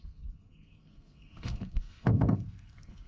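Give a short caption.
Birds chirping and twittering steadily.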